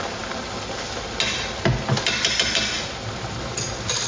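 Meat sauce sizzling in a pot on the stove while it is stirred, with short scraping bursts and a sharp knock of a utensil about two seconds in.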